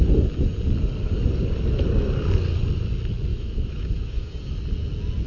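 Wind buffeting the microphone and tyres rumbling over a rough road as a bicycle rolls along at speed. A faint steady high-pitched note sits underneath throughout.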